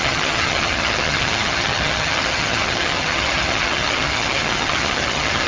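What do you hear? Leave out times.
Small creek waterfall pouring steadily over rock ledges into a pool.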